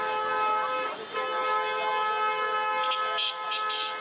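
A vehicle horn sounding a long, steady held note, broken off briefly about a second in and then held again.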